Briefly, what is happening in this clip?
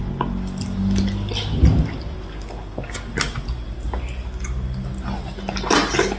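A person chewing a mouthful of pounded yam with soup and meat.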